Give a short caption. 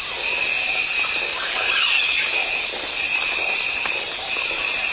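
Forest ambience: a steady, high insect drone runs throughout.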